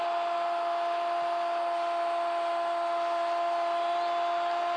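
A football commentator's long held goal cry ("gooool") at one steady pitch, over stadium crowd noise; the cry lifts slightly in pitch near the end.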